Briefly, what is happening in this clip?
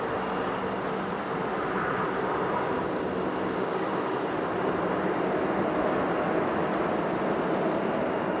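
Four-engine turboprop of a Kawasaki P-3C Orion, a steady droning hum of several tones that slowly fades as the aircraft draws away, leaving a broad rushing noise.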